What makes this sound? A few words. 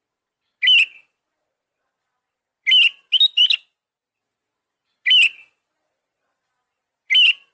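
bulbul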